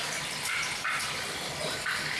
Scoska Cave, Littondale - Scoska Cave
Just a short walk from Arncliffe, Littondale, there's Scoska Cave.